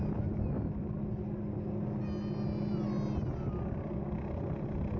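Small helicopter hovering low overhead: a loud, steady engine hum with pulsing rotor chop. A brief high-pitched wavering sound rises over it about halfway through.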